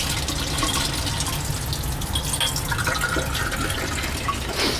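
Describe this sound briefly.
Laboratory sink tap running, water splashing steadily into the sink, with a few light clicks.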